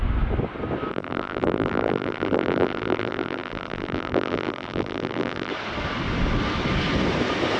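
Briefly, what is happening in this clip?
Airbus A380's four Rolls-Royce Trent 900 turbofans on landing approach.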